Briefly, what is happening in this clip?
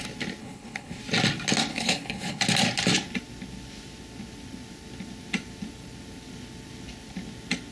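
A cat pawing and mouthing a small plastic dancing-sunflower toy.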